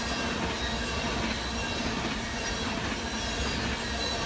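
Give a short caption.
Freight train of tank cars rolling past at close range: wheels clicking steadily over the rail joints, with high squealing from the wheels on the rails over the rumble.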